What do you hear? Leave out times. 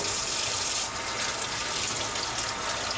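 Kitchen faucet running steadily as aluminium pistons are rinsed by hand under the stream.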